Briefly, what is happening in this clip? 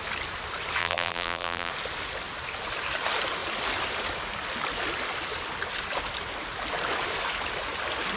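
Steady rush of flowing river water, with faint occasional sloshing of a person wading through it.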